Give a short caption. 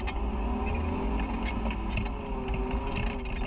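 Side-by-side UTV engine running and revving up and down as it drives a rough, muddy dirt trail.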